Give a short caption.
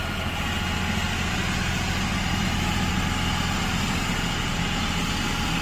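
Heavy diesel earthmoving machinery running steadily.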